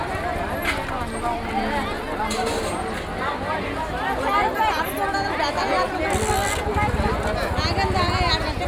Saundatti, Main street, Vegetables market
India, Karnataka, Market, Vegetables, Crowd, Binaural
Karnataka, India, 23 February 2011, 17:11